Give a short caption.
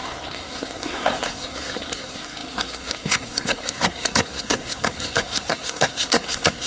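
Cleaver chopping red chillies and garlic on a wooden chopping block.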